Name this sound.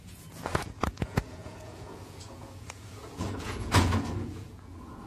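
elevator door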